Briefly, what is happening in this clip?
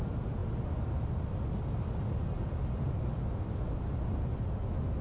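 A car driving, heard from inside the cabin: its engine and tyres make a steady low rumble of road noise.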